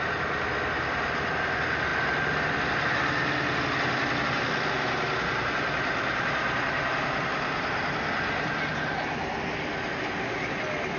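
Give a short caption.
Diesel engines of vintage semi-truck tractors, Macks among them, running steadily at low speed as the trucks pass one after another.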